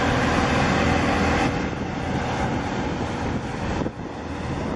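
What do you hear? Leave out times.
Jet engines of an Airbus A320 airliner on final approach and touching down.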